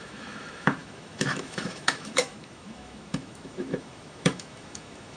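The plastic case of a 1995 Alphapage pager being pried open with a small tool: irregular sharp plastic clicks and snaps as the tool works along the seam and the snap-fit clips give.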